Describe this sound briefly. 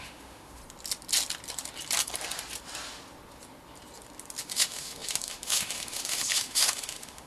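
Trading card pack wrappers being torn open and crinkled, in short scattered bursts of tearing and rustling.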